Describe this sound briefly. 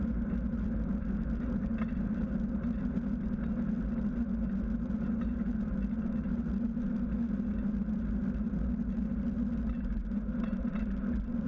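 Steady rush of wind buffeting a bicycle-mounted camera's microphone, mixed with knobby tyre and road rumble on asphalt as the bike rolls along.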